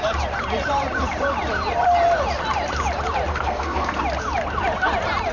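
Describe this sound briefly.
Emergency vehicle siren on a fast yelp.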